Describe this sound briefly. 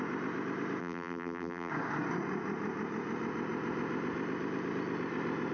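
Radio-controlled model bulldozer running as it pushes dirt.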